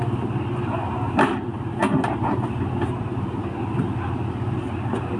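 Easyride 150N scooter engine running at idle, with a few sharp knocks over it: one loud knock about one and a half seconds in, two close together just after, and another near the end. The knocks are struck by hand to fake an engine knock as a prank, not an engine fault.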